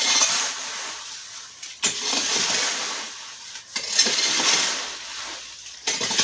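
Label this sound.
leaf raking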